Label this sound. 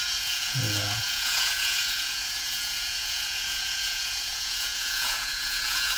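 electric shaver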